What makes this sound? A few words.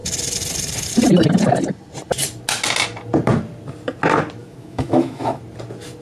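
file on glass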